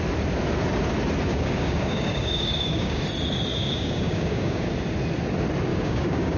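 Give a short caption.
Freight train of autorack cars rolling past, a steady rumble of steel wheels on rail.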